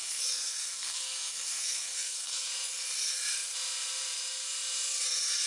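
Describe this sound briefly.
Belt grinder grinding a steel kunai blade: the abrasive belt hisses and rasps on the steel.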